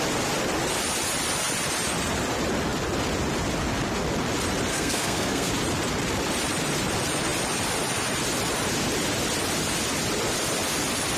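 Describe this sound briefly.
Loud, steady wind noise on the microphone of a moving motorcycle, an even rush with no breaks.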